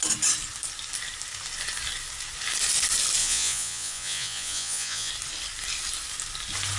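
Sliced onions sizzling in hot oil in a karahi as they are stirred with a metal skimmer, half fried on their way to golden brown. A sharp knock about a quarter second in, a few light clicks after it, and the sizzle swells briefly about three seconds in.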